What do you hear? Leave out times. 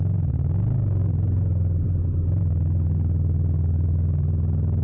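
Yamaha MT-07's 689 cc parallel-twin engine running as the bike rolls slowly through traffic on light throttle, a steady deep exhaust note whose pitch shifts slightly a few times with small throttle changes.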